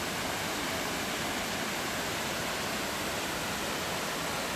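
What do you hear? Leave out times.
Steady rush of the Shaki waterfall, water pouring down a wide rock face in many streams.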